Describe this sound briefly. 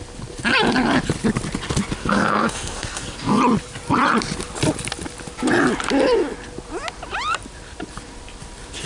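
Dogs growling in rough play.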